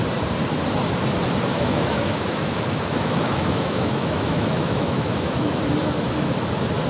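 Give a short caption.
Steady, loud rushing of water, unbroken throughout.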